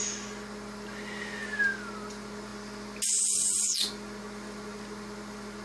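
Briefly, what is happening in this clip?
A steady low hum runs in the room.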